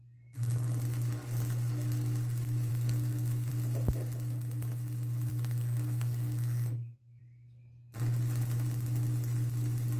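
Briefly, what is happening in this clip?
Electric arc welding in bursts: a dense crackling hiss over a steady low hum, switching on and off abruptly.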